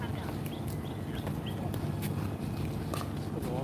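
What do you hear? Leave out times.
Indistinct distant voices over a steady low background.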